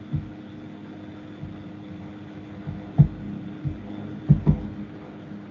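A steady low hum under faint background noise, with a few soft, irregular low thumps scattered through it, two of them louder, about three and four and a half seconds in.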